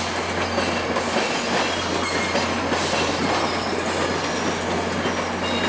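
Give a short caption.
Stainless-steel passenger cars of a long train rolling slowly past, steel wheels clicking over rail joints and switches with intermittent high-pitched flange squeal.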